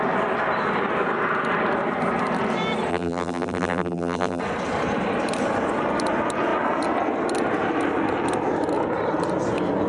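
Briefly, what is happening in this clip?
Four Blue Angels F/A-18 Hornet jets in diamond formation passing overhead.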